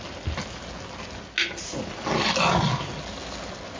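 A spoon stirring rice and beans in a hot metal pot. One sharp clink of the spoon against the pot comes about one and a half seconds in, followed by about a second of louder stirring noise.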